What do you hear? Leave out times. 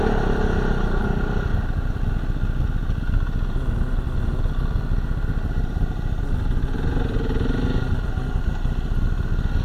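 Dirt bike engine running steadily at moderate revs over a low rumbling haze.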